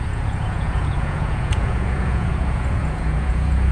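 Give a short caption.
Spinning reel being cranked to retrieve a cast lure, a faint low whirr under quiet rural ambience with a few bird chirps.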